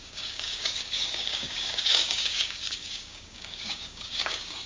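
Tetra Pak paper being scrunched up by hand, giving a run of small irregular crinkles that are busiest about two seconds in and again near the end.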